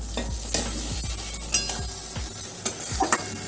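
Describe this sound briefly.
Metal spatula stirring and scraping in a metal wok as spice paste and powders are worked into raw banana frying in mustard oil. The oil sizzles steadily, and the spatula clicks sharply against the pan a few times.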